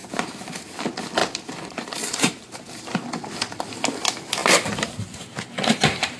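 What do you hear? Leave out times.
Gift wrapping paper crinkling and tearing as a dog paws and bites at a wrapped present, in irregular bursts of rustling and ripping with short pauses between.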